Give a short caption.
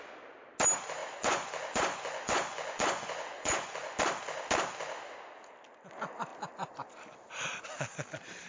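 Springfield Armory Hellcat 9mm micro-compact pistol firing.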